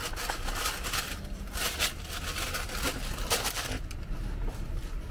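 Paper bag rustling and crinkling in irregular bursts as freshly baked taiyaki are bagged, over a low steady rumble.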